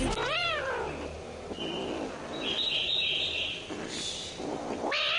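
Kitten meowing twice during play-fighting, each a short call that rises and falls in pitch: one about half a second in, a louder one near the end.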